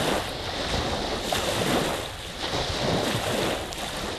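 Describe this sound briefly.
Small lake waves on Saginaw Bay washing onto the beach.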